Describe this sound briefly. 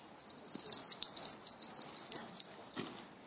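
Insects chirring in fast, high-pitched pulses, loud in two long spells, over rustling scuffles as two cats wrestle in the grass.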